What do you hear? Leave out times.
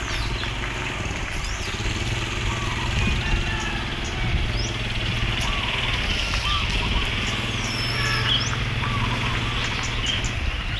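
Steady low engine-like rumble with a faint hiss, and birds chirping in short, high, sliding calls.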